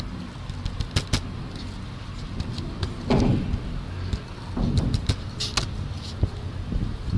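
A steady low rumble with scattered sharp clicks and knocks, and a few louder low thuds about four, five and near the end.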